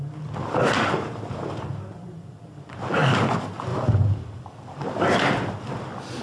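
Three sharp slapping snaps about two seconds apart: karate roundhouse kicks (mawashi-geri) striking a black belt held out as a target.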